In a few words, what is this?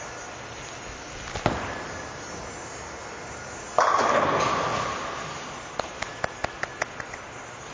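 bowling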